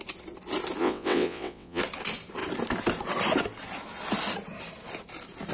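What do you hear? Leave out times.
A cardboard box of brake pads being handled and opened by gloved hands: irregular scraping, rustling and light knocks as the flaps are pulled open and the inner box slides out.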